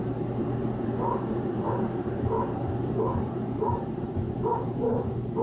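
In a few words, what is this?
dog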